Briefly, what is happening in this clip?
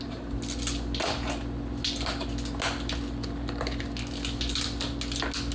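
A glass spice shaker and a plastic Parmesan cheese shaker handled, opened and shaken over a pan of vegetables.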